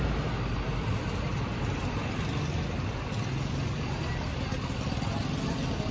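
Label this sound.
armoured vehicle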